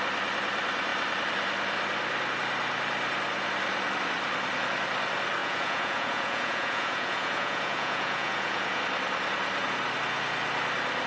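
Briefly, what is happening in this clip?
Goldoni 240 Universal tractor's Lombardini 11LD626-3 three-cylinder air-cooled diesel engine running steadily while stationary.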